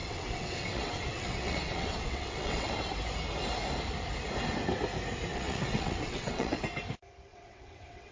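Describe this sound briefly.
A JR Freight EF210 electric locomotive passes close by.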